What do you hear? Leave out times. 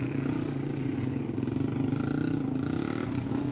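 Motorcycle engine running steadily.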